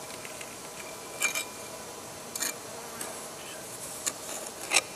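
A garden trowel scraping and knocking in loose sand around a freshly poured aluminum casting: four short scrapes, the loudest near the end, over a faint steady hum.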